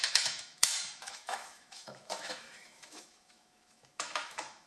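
A square of scored scrapbook paper being picked up and handled: a run of sharp paper crackles and taps, the loudest about a second in, with another cluster a little after four seconds.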